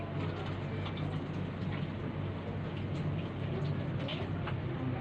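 Instant noodles cooking in a pan on the stove, with a steady rain-like hiss over a low hum. A few light clicks of utensils on the pan come through, the clearest about four seconds in.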